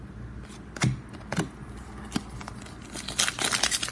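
A few light clicks, then, about three seconds in, the foil wrapper of a trading card pack crinkling and tearing as it is opened.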